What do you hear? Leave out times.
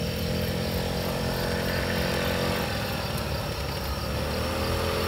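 Crickets chirping steadily and faintly, while the Honda Ruckus scooter's small four-stroke single-cylinder engine approaches.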